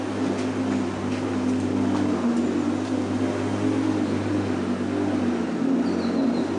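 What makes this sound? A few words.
birds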